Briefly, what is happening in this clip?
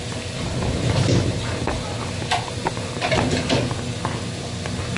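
Dog gnawing a hard chew bone: irregular sharp clicks and scrapes of teeth on the bone, with short louder clusters now and then.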